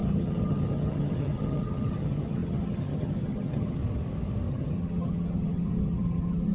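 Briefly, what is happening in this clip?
Engine and cabin noise from inside a vehicle moving across an airport apron: a steady low rumble with an engine hum that swells and fades several times and shifts slightly in pitch.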